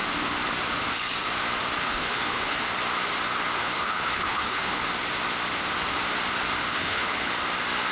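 Steady hiss of open-beach background noise, with a short rush of noise about one and a half seconds in and a few faint clicks around the middle.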